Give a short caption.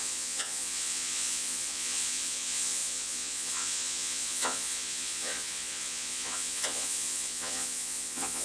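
Brussels sprouts frying in a skillet on high heat, a steady sizzle in melting vegan butter and lemon juice. A metal utensil stirs and tosses them, with irregular clicks and scrapes against the pan.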